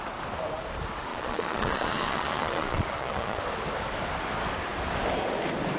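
Sea waves washing over a rocky shoreline, with wind rumbling on the microphone; it grows a little louder about one and a half seconds in.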